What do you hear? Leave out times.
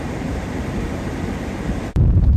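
Strong wind on the microphone.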